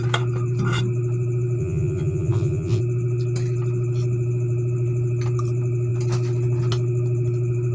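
Spoons and forks clinking and scraping against plates during a meal, a few short sharp clicks, the loudest just after the start. Under them runs a steady low hum with steady high tones.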